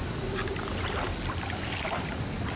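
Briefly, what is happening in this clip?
Steady low rumble under a bridge.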